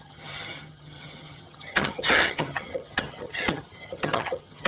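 A young man's mouth and breath noises: from about two seconds in, an irregular run of sharp clicks mixed with short, breathy hisses and gasps.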